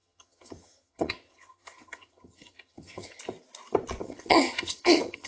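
Small plastic spoon stirring and scraping thick, tinted white glue in a bowl: scattered sticky clicks and squelches that get busier in the last two seconds, with a few short falling squeaks.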